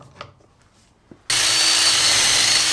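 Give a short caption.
Cordless drill-driver driving screws into plywood, the motor running in short bursts with knocks and handling of wood and clamps in between.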